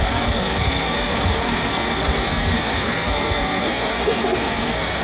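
Vacuum cleaner running steadily with a constant high whine, its suction drawn through a straw held at a toddler's nostril to pull out a lodged popcorn kernel.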